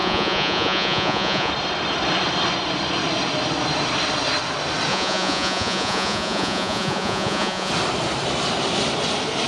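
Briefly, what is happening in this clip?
Boeing 747 freighter's four jet engines on a landing.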